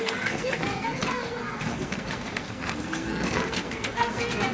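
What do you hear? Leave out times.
Indistinct voices of children playing and people talking.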